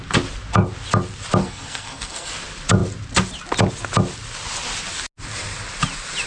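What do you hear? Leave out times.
Knife chopping food on a wooden board.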